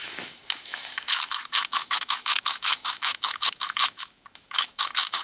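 Hand spice grinder being twisted, a fast run of dry ratcheting clicks at about six a second, starting about a second in.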